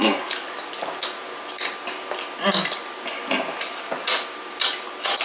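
Eating noises from a seafood boil: about a dozen short, faint clicks and smacks of chewing and handling the food, spread unevenly.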